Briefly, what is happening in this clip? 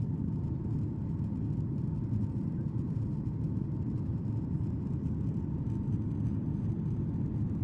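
Steady roar of a Ryanair Boeing 737-800's jet engines and rushing air, heard inside the passenger cabin during the climb after takeoff.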